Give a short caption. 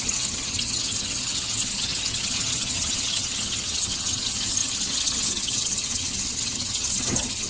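Hot oil sizzling steadily as a pambazo, a bolillo dipped in red guajillo chile sauce, fries in a nonstick pan.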